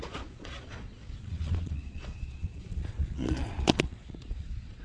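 Weber kettle grill being opened and worked: the metal lid lifted off and handled, with small knocks and a couple of sharp metal clanks about three and a half seconds in, over a low rumble.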